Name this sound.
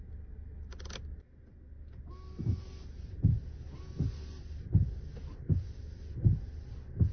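windscreen wipers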